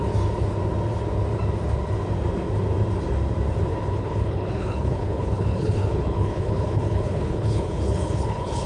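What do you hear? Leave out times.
Inside a Singapore MRT train car running between stations: a steady low rumble of the wheels on the track under a constant hum.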